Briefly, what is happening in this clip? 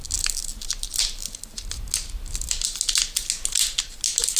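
Foil Pokémon booster pack wrapper crinkling and crackling as fingers pick at and tear its crimped top seal, in stop-start bursts of sharp crackles: a stubborn pack being worked open.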